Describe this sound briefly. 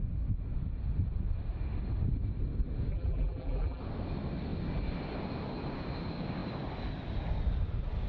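Airbus A400M Atlas, a four-engine turboprop with eight-bladed propellers, flying low past: a steady propeller and engine rumble with a high whine.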